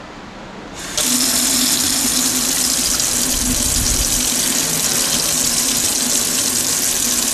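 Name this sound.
water tap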